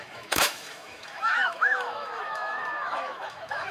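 Plastic bottle rocket released from a compressed-air launcher with one sharp pop about half a second in. Children's voices call out and chatter after it.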